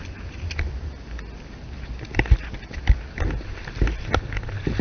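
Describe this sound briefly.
Ocean surf washing over the shallow beach, with wind rumbling on the microphone.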